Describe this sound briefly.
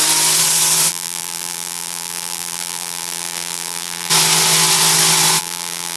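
Ryobi 1500 PSI battery-powered pressure washer running in turbo boost mode: its pump motor hums steadily under the hiss of the water jet hitting concrete.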